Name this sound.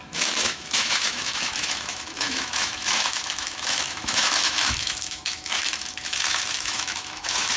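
packaging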